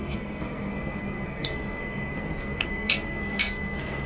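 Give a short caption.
Eating by hand: chewing and soft wet squishes of fingers tearing curried chicken, with a few sharp short clicks, over a steady low room hum and a faint steady high tone.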